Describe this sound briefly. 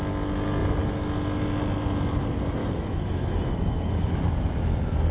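ATV engine running under load on sand.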